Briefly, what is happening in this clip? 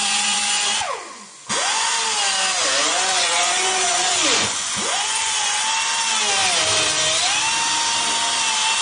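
Air grinder with a worn-down cutting disc, run at low speed, cutting sheet-steel trunk floor. It makes a steady whine over a hiss.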